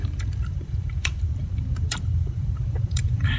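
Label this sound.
mouth sounds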